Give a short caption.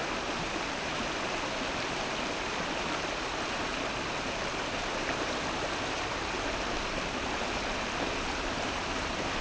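Mountain stream babbling steadily over its bed: an even, unbroken rush of flowing water with no change in level.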